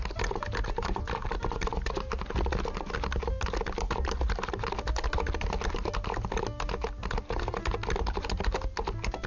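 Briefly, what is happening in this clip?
Continuous fast typing on a NIZ Atom68 keyboard with electro-capacitive switches: a dense run of soft, muted keystrokes with a rounded 'kopo-kopo' character.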